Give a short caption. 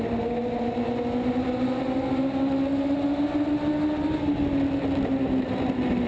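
Race car engine heard onboard at racing speed.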